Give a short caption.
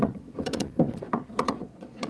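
Ratchet tie-down strap being tightened over a kayak in a pickup bed: sharp clicks in short clusters, with a few knocks of the gear.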